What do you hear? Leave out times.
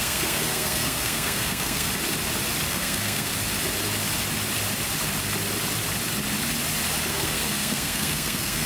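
Fountain water pouring over the rim of a stone basin and splashing into the pool: a steady, even rush. A low engine hum from traffic runs underneath.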